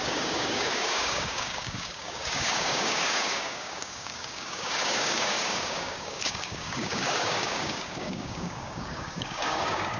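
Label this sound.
waves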